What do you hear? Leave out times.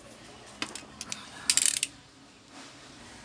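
Small metal tools being handled on a workbench: scattered light clicks and taps.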